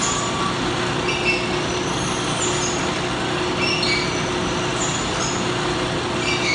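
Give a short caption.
Factory machinery running beside a vertical sachet-packing machine.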